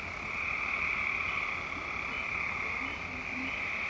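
A dense chorus of many frogs calling at once, a steady shrill din that runs on without a break.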